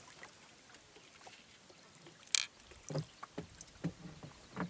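Small sounds from a wooden boat and the water as a cast net's hand line is drawn in after the throw: quiet at first, then one sharp click about halfway through, followed by a few short soft knocks and splashes.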